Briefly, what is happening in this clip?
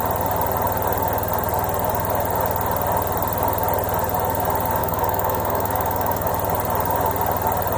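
Indesit front-loading washing machine running its final spin and drain: an even mechanical hum with a steady whine, holding at one level throughout.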